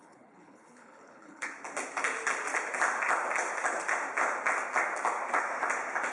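A small group of spectators clapping at the close of a dressage test. The clapping starts about one and a half seconds in and eases off near the end.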